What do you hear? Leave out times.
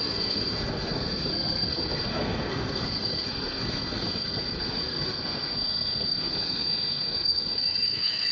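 TLK Dolnoślązak passenger train rolling and braking into a station.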